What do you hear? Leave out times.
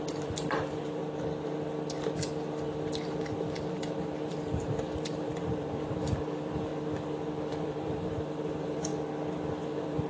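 Close-up sounds of a person eating chicken with her hands, biting and chewing, heard as many small scattered clicks over a steady low hum.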